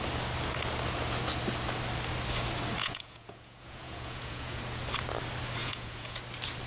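Light scattered clicks and taps of a kitten's paws and claws on a glass TV-stand base, the loudest cluster about three seconds in, over a steady hiss and low hum.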